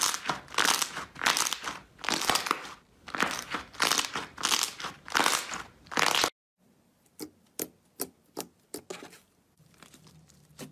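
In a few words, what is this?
slime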